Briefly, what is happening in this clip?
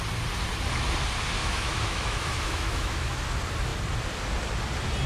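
Wind buffeting the microphone with a heavy, uneven rumble, over a steady rush of water cascading from a fountain over rocks.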